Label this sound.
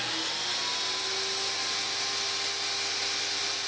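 circular saw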